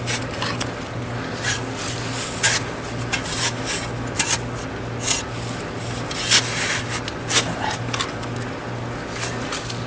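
A hand digging tool scraping and crunching into sandy soil at the bottom of a pit, with irregular scoops and scrapes, over a steady low hum.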